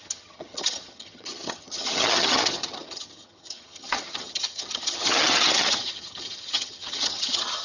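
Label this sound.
rooster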